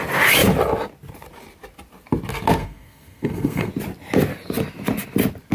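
A cardboard box sleeve sliding off a plastic carry case with a scraping swish, then a run of irregular clicks and knocks as the hard plastic case is handled and set against the table.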